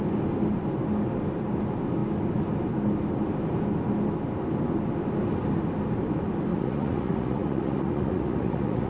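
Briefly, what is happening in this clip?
Steady road and tyre noise heard from inside a Volkswagen ID.7 electric car while driving, with a low steady hum underneath and no engine sound.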